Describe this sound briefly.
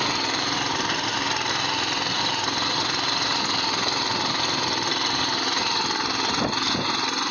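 7 hp petrol engine of a power weeder running steadily under load while its rotary tines till dry, stubbly soil.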